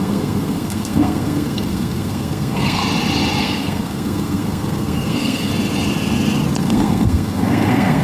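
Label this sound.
breathing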